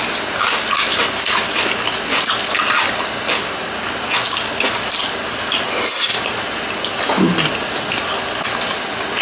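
Close-miked eating sounds of two people eating oxtail kare-kare and rice with their hands: chewing, lip smacks and small irregular mouth clicks.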